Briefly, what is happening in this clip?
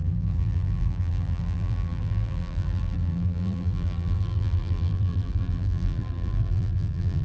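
Classic muscle cars and hot rods driving slowly past one after another, their engines running with a deep, low sound.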